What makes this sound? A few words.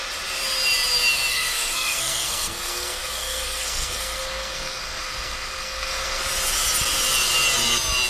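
angle grinder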